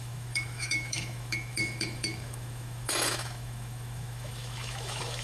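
Glass clinking in a quick run of light clinks over the first two seconds or so, then a short splash about three seconds in and a faint hiss of liquid pouring toward the end, over a low steady hum.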